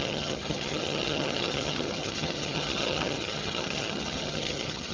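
Oxy-acetylene welding torch flame hissing steadily as it gas-welds a steel bracket with filler rod, with a few faint ticks.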